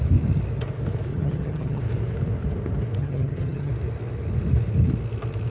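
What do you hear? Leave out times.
Wind buffeting the microphone of a handheld camera on a moving bicycle: a steady low rumble that swells and dips in gusts.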